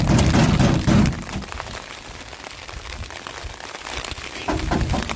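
Hand knocking repeatedly on a metal door: a quick run of knocks in the first second or so, a pause, then another run near the end.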